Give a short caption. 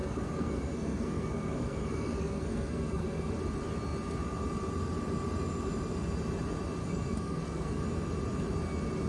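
Cabin noise inside a CRJ-200 regional jet on approach: a steady low rush of airflow and engine noise with a few steady high whines from its rear-mounted GE CF34 turbofans.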